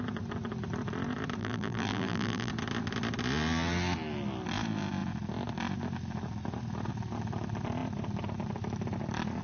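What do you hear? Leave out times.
Two small motorcycle engines running at a drag-race start line, blipped and revved over and over.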